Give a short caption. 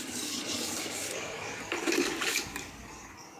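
Water splashing and running over a plastic headlight lens as it is wetted for wet sanding with 1000-grit sandpaper.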